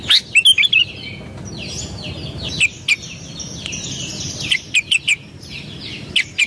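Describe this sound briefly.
Sooty-headed bulbul calling: short, sharp chirps given in quick clusters of several notes, again and again, over a faint low background hum.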